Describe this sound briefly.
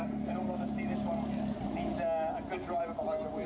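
Lamborghini Huracán V10 supercar engine running at low revs as the car creeps forward.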